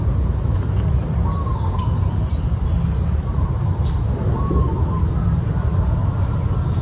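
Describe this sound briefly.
Outdoor ambience.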